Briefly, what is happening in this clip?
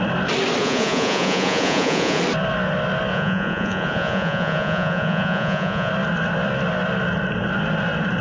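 Winged sprint car's V8 engine running on the track, picked up by a camera mounted on the car. The engine note holds fairly steady.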